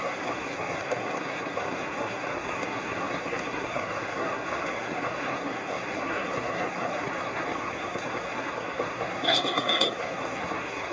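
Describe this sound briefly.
Steady drone of a salmon seiner's engine and deck machinery, with a handful of sharp metallic clanks and knocks at scattered moments.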